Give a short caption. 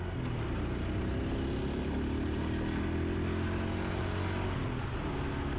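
Honda Super Cub C125's single-cylinder engine and exhaust running as the motorcycle is ridden along the road.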